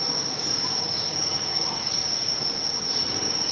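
Steady high-pitched insect drone with a faint pulse about once a second.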